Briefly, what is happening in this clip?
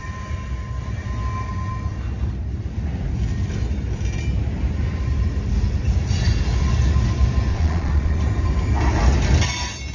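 Freight train cars rolling past: a steady low rumble of steel wheels on the rail.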